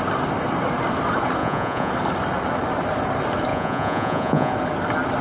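Steady rushing noise of a boat moving along the river, with a single sharp knock about four seconds in.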